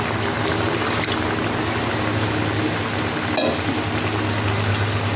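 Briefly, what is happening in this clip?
Pot of coconut milk and taro leaves simmering, a steady low bubbling hiss.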